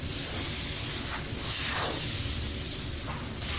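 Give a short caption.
A wet shot-peening machine's jet of fine shot in water sprays and hisses against a metal engine part.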